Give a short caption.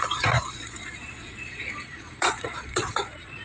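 A spoon clinking and scraping against a stainless-steel pot while fermented fish is stirred.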